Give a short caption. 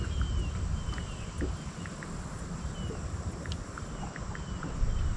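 Low, steady wind-and-water rumble around a fishing boat.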